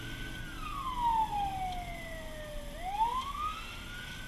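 Fire truck's wail siren heard from inside the cab, sweeping slowly up and down in pitch, about one rise and fall every four seconds, with two peaks here. A low rumble of the moving truck runs underneath.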